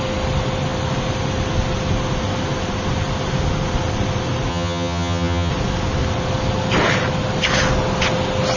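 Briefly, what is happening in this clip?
Kärcher SE 6.100 spray extractor's vacuum motor running steadily with a constant tone as its upholstery nozzle is drawn over a fabric sofa.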